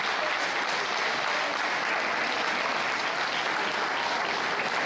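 Crowd of onlookers applauding steadily.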